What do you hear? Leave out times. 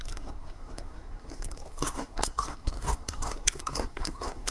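Close-miked biting and crunching through the shells of whole lemon-marinated raw shrimp (Chinese drunken shrimp), with chewing and a dense run of small irregular crackles and clicks.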